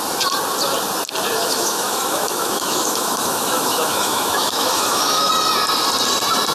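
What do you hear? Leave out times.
Sharp, irregular clicks of a female common chaffinch pecking and husking sunflower seeds on a wooden feeder tray, over a steady outdoor background hum.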